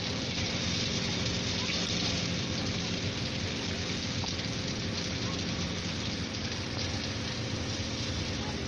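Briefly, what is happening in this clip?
Fire hose spraying water in a steady rush, with a low steady hum beneath it.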